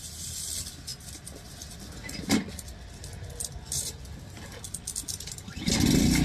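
Honda GCV200 single-cylinder engine on a pressure washer, pull-started: it catches about five and a half seconds in and runs steadily. Its no-start has been cured by cleaning the carburetor jet.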